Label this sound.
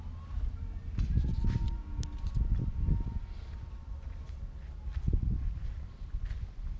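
footsteps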